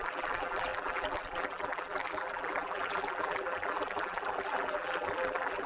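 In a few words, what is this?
applause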